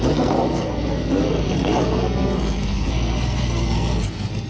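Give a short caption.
Several 1950s racing sports car engines running loudly at low speed as the cars creep past in a queue.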